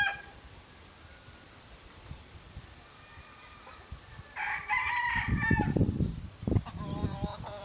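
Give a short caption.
Roosters crowing.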